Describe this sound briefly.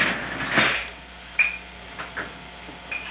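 A baby walker's plastic frame, wheels and tray toys clattering and rolling as the baby moves it about, with scattered knocks and clicks.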